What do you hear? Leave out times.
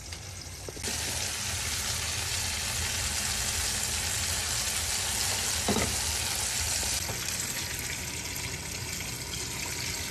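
Chicken deep-frying in a pot of oil.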